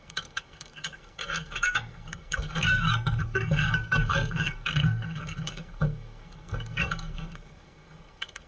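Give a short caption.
Sulphur-crested cockatoos feeding at a metal seed feeder close by.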